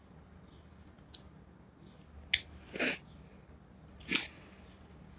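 Close-up eating sounds: four short, sharp clicks and crackles about a second apart while chewing, the third a slightly longer, fuller crunch.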